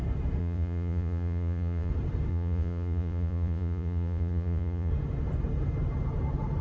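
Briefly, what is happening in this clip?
Inside a Volvo B9TL double-decker bus under way: its Euro 3 Volvo D9B six-cylinder diesel engine running with a steady deep drone, mixed with road and body noise.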